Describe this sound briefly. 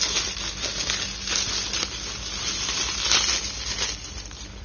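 Plastic packaging crinkling and rustling as a webcam is pulled out of its clear plastic bag and soft wrapping sleeve.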